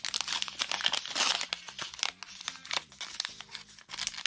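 Plastic foil wrapper of an NBA Hoops trading-card fat pack crinkling and tearing as it is pulled open by hand, a rapid, uneven run of crackles.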